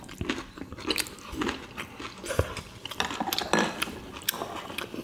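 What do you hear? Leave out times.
Close-up eating sounds from several people: chewing and lip-smacking, with chopsticks clicking against bowls and plates.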